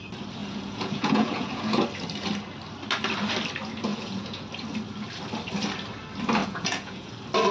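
Tap water running into a kitchen sink while dishes are washed, with repeated clanks of pots and utensils knocking together, loudest near the end.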